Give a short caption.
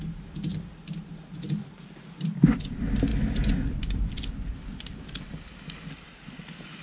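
Ratchet tie-down strap being cranked tight: a run of sharp, irregular clicks.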